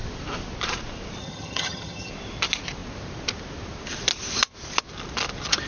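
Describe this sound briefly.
Scattered light clicks and knocks from a Benro Slim carbon fiber travel tripod being handled as its legs are spread.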